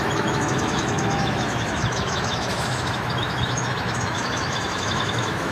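Small birds chirping, many short high chirps one after another, over a steady outdoor background hiss.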